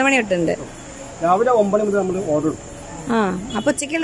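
A man speaking in three short phrases with pauses between. A faint steady high-pitched tone sounds throughout.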